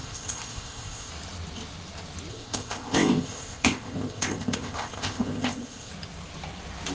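Kebabs deep-frying in hot oil, a steady sizzle. From about two and a half seconds in, a wire skimmer clinks and scrapes against the metal kadai in a run of sharp clicks as the kebabs are scooped out.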